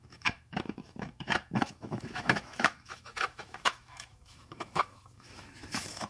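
Hard 3D-printed plastic laser shield parts handled and fitted together by hand: a run of irregular clicks, taps and scrapes as the pieces slide and lock into place.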